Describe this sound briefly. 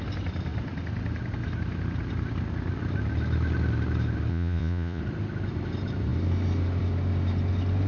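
Quad bike's engine running under way, heard from the rider's seat.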